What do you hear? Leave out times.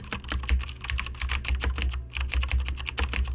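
Fast typing on a computer keyboard, a dense run of key clicks with a couple of brief pauses, over a steady low hum.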